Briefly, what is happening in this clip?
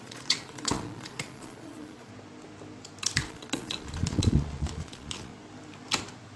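Hard clear plastic blister packaging being squeezed and worked open by hand: irregular sharp clicks and crackles of the plastic, with a few dull bumps.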